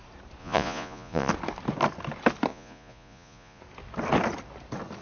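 Milwaukee Packout two-wheel cart loaded with stacked Packout boxes clattering as it jolts down off the concrete path onto asphalt: a run of sharp knocks and rattles for about two seconds, then a rougher rattle about four seconds in.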